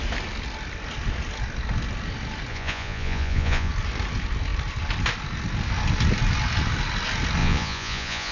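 Wind rumbling on the microphone: an uneven low buffeting that swells and fades, with a few faint clicks.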